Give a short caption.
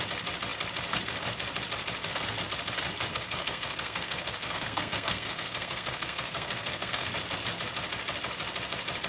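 Typewriter typing text at a fast, even rate.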